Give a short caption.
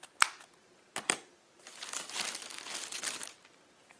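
Sharp plastic clicks and taps as a Nokia 1208 mobile phone's back cover is handled and fitted and the phone is set down.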